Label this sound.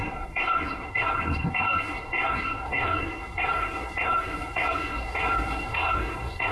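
crossing bell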